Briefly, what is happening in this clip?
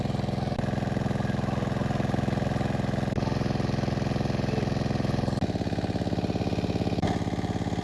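Small engine-driven water pump running steadily while draining a pond through a hose, its tone shifting a few times. Several sharp knocks stand out over the drone.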